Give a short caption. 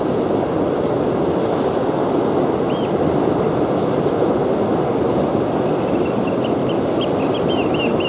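Steady rush of sea surf and wind at a cliff seabird colony.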